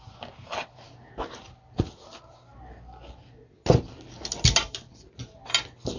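Rustling and crinkling of a polyester jersey shirt and its stiff, papery fusible stabilizer backing being handled and turned over, with scattered light clicks and knocks on the table, busiest in the second half.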